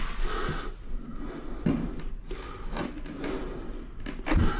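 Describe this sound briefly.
Tiling work: a trowel scraping and spreading a wet mortar bed in repeated strokes, with a few short dull knocks.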